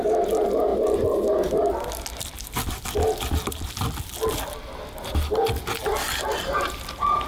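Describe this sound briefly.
A knife sawing through the crusty bark of smoked beef ribs on a wooden cutting board.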